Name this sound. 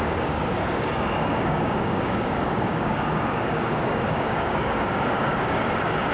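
jet engine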